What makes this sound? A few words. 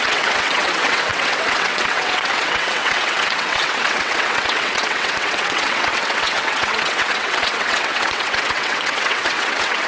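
audience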